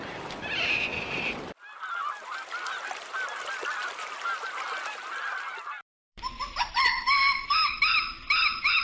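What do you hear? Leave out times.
A run of different animal sounds cut one after another.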